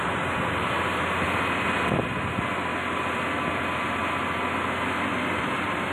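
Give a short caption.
Heavy diesel construction machinery running steadily, a constant engine drone with a hum.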